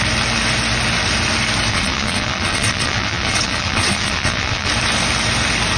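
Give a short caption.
Meat sizzling steadily in a hot nonstick frying pan, over a steady low hum.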